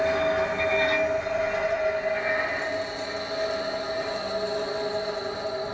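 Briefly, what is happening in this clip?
Train running.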